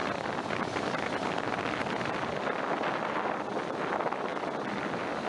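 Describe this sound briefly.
Toyota 1KZ diesel-powered jet boat held at full thrust against a tow line in a bollard pull test: a steady rush of water from the waterjet's spray plume over the engine running under load. Wind buffets the microphone.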